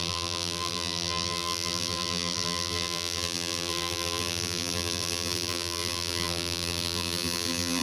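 Super stock pulling tractor's turbocharged diesel engine running at full throttle under load as it drags the weight sled, its rear tyres spinning. The engine noise is loud and steady, with a steady high whine over it.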